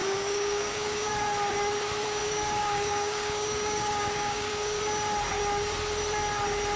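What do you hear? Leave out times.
Electric plunge router running with a steady high whine as its bit cuts into wooden window-frame stock.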